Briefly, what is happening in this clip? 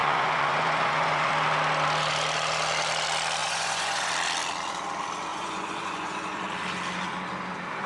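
McLaren 720S's twin-turbo V8 running steadily on the road.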